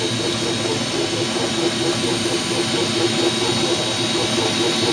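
Flashforge Artemis 3D printer printing quietly: a steady hiss from the print head's cooling fan with a thin high whine, over a wavering, pulsing hum from the motors moving the print head.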